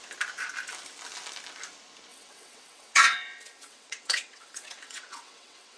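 Eggs being cracked on the rim of a stainless steel pot of simmering milk: one sharp ringing knock of shell on metal a little past halfway, with small shell cracks and clicks around it.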